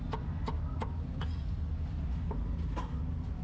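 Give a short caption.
Cleaver chopping roast pork on a wooden chopping block.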